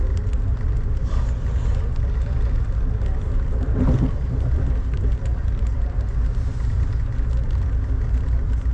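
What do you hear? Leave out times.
Steady low rumble of an Amtrak passenger train running at speed, heard from inside the coach: wheels on rail and running gear.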